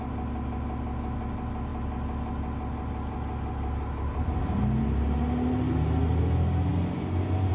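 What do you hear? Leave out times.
Cummins ISC diesel engine and Allison automatic transmission of a 2001 New Flyer D30LF city bus, heard from inside the cabin: a steady low drone.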